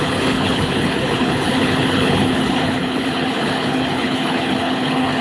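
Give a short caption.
Claas Lexion 670 combine harvester working at close range: engine and threshing machinery running in a steady drone while it cuts barley and unloads grain from its auger into a tipper trailer, with the lorry alongside also running.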